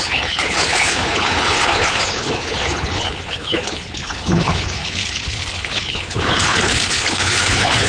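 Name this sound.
ambience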